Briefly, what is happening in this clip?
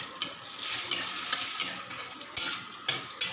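Dried red chillies and bay leaves sizzling in hot oil in a metal kadai, tempering for dal, while a metal spatula scrapes and clinks against the pan in irregular strokes as they are stirred.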